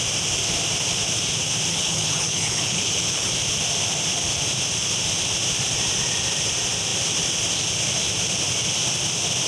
Field Recording in Denia. Crickets and windy day
Sound hunter from Valencia, Spain
nature, summer, pines, field-recording, crickets, ambient, birds, chicharras, fire-crackers